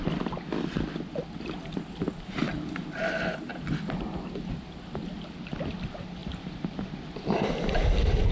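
Small clicks and knocks of fishing tackle being handled at the waterside, with a brief pitched animal call about three seconds in and a rush of noise near the end.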